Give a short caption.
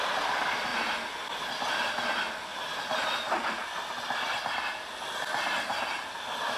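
Passenger train approaching and passing close by at speed.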